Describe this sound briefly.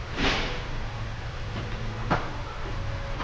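A few scattered light knocks and clicks.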